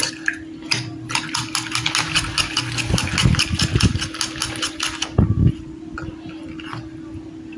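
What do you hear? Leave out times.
A metal fork beating raw egg and chopped vegetables in a ceramic bowl, clinking against the bowl in irregular strokes.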